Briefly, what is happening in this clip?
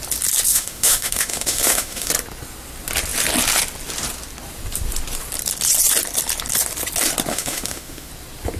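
Foil wrappers of Panini baseball trading-card packs being torn open and crinkled by hand, in a run of irregular sharp crackles and rips.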